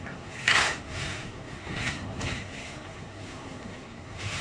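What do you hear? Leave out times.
Plastic wrap crinkling in short, scattered rustles as a ball of dough is unwrapped and handled.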